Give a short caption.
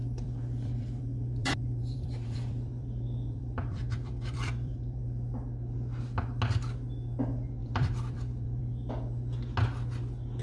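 Dough scraper cutting a log of naan dough into portions, its blade tapping and scraping on a granite countertop in scattered sharp clicks.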